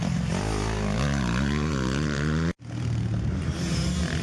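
Motocross bike engine revving up and down, its pitch rising and falling with the throttle as the bike rides the track. The sound drops out abruptly for a split second nearly three seconds in, then engine noise resumes.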